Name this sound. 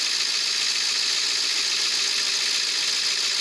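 diesel engine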